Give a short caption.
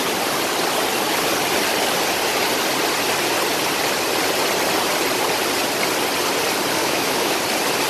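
Shallow rocky forest stream rushing over stones and down a small cascade.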